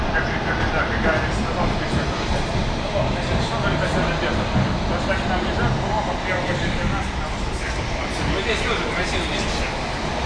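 Electric commuter train running at speed, heard from inside the carriage: a steady rumble of wheels on the track.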